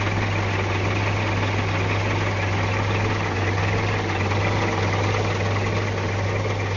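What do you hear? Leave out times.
Scania R 420 truck's diesel engine idling steadily.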